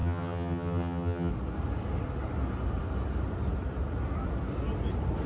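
Escalator running with a steady low rumble, with people talking nearby.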